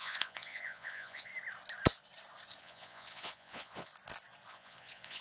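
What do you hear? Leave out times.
Short clicks and knocks from a piston in a band-type ring compressor being handled over the engine block.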